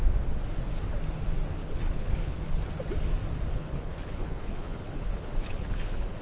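A steady, high-pitched insect chorus drones on, over a low outdoor rumble. A few faint, sharp clicks come through about half a second in, around one and a half seconds in, and twice near the end.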